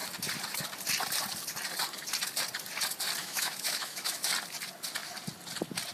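Skewbald cob's hooves trotting on a wet, muddy arena surface: a quick, irregular run of soft hoofbeats. A brief pitched sound is heard near the end.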